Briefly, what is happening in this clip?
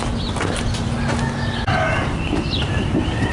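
A few sharp clicks or steps.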